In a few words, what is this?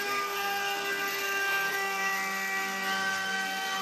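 jigsaw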